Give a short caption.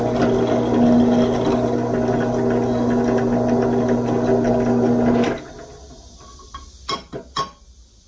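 Drill press running with a steady motor hum as its twist bit bores through the steel handle of a pipe wrench.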